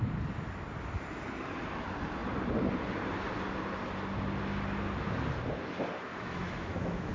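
Steady jet noise from a McDonnell Douglas MD-82's two rear-mounted JT8D turbofans as the airliner lands and rolls out, with wind buffeting the microphone.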